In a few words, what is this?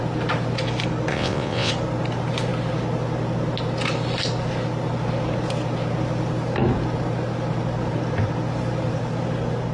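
plastic bottle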